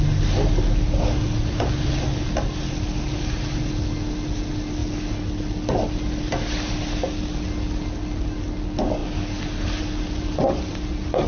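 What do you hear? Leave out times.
Egg noodles with beef and vegetables sizzling in a hot wok while being stir-fried and tossed with metal tongs. Irregular clicks and scrapes of the tongs against the pan come through over a steady sizzle, with a low steady hum underneath.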